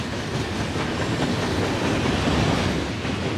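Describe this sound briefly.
A freight train's cars rolling past: a steady rumble of steel wheels on rail with clickety-clack over the rail joints.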